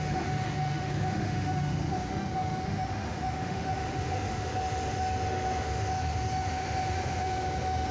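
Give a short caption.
Railway level-crossing warning alarm sounding one steady, unbroken tone over a low rumble, signalling an approaching train.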